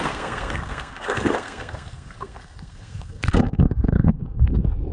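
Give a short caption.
A sea kayak capsizing.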